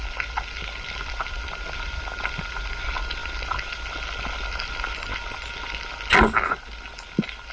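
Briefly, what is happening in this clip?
Underwater crackle and scattered ticks of a coral reef at night, picked up through a camera's waterproof housing.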